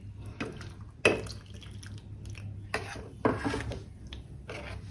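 A steel spoon stirring a thin curry in a stainless steel pot: wet stirring with a few light clinks and scrapes of spoon against the pot.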